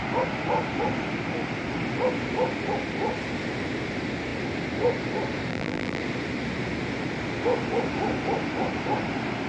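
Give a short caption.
Steady rushing noise of a muddy, flood-swollen river.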